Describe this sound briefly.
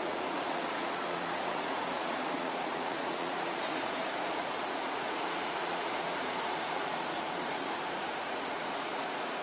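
Steady outdoor background hiss, even throughout, with no distinct events standing out.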